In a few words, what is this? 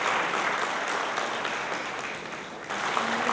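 applause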